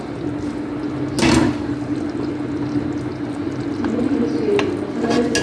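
Steel ladle moving through a pot of thin curry gravy, the liquid sloshing, with one louder knock of metal against the pan a little under one and a half seconds in and a few light clinks near the end. A steady low hum runs underneath.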